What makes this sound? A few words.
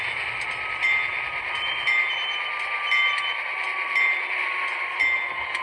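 model locomotive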